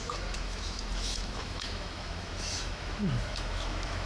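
Eating sounds: a man chewing food with his mouth closed, giving scattered soft clicks and smacks, with a brief squeak about three seconds in, over a steady low hum.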